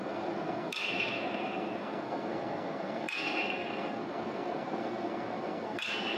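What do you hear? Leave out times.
Baseball bat hitting balls during batting practice.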